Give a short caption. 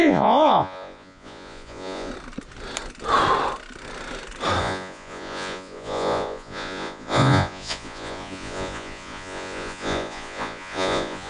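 Mountain bike rolling along a dirt singletrack: tyres on the dirt and a steady rattle of the bike's chain and frame, with many small clicks and knocks over roots and stones.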